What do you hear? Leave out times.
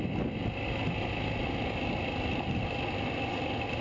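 Motorcycle engine running at steady cruising speed, heard from a camera on the moving bike, with constant wind rush over the microphone.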